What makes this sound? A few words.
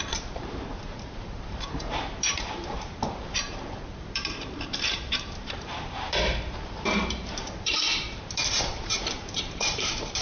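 flaring tool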